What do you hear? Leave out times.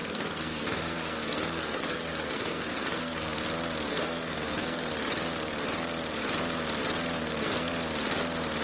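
Husqvarna lawn mower's Honda GCV160 single-cylinder engine running. Its speed rises and falls rhythmically, a surging (hunting) that the owner suspects comes from blocked carburettor jets.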